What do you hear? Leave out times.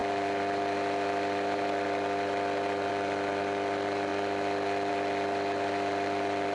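Kolb Kolbra ultralight's engine and propeller droning steadily in cruise flight, heard from inside the cockpit, with a constant rushing hiss above the drone.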